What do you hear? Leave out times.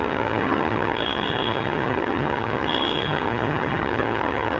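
Loitta (Bombay duck) pieces and masala cooking in a wok, a steady sizzle as the fish starts to release its water into the pan.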